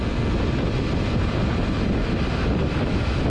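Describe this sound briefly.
Yamaha MT-03 motorcycle riding along, its engine running under wind rush on the microphone.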